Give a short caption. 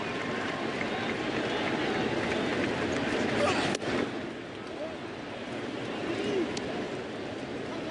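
Stadium crowd murmuring steadily.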